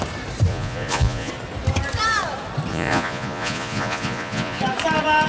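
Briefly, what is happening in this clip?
A long badminton doubles rally: repeated sharp cracks of rackets striking the shuttlecock.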